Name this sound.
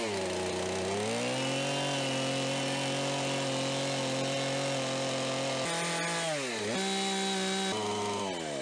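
chainsaw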